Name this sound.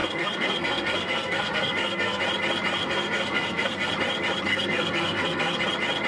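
drill press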